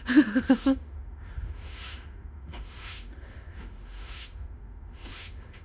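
Broom sweeping snow off a trailer roof: short swishing strokes, about one a second, over a steady low rumble.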